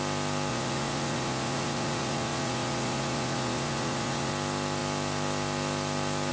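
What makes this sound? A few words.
electrical hum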